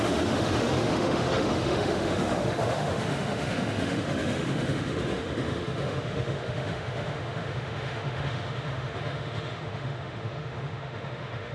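Beyer-Garratt steam locomotive 6029 and its train running over a steel trestle bridge and moving away, the sound fading steadily.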